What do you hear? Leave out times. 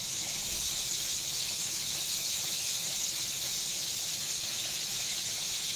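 Hot oil sizzling in a wok over a gas flame, with sliced onion frying in it.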